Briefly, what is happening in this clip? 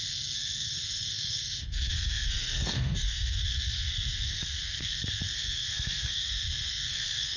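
Steady high-pitched buzzing of an insect chorus.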